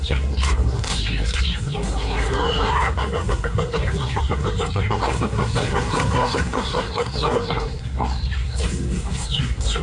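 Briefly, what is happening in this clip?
Farmyard chickens clucking.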